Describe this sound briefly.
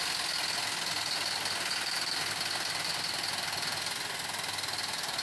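Comil Piá microbus's diesel engine running as the bus drives and pulls away, its sound slowly fading.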